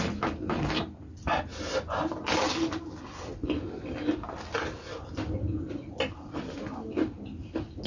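A person chewing sambal-dipped fried tofu with wet smacking and clicking mouth sounds, the loudest smacks about a second and a half and two seconds in.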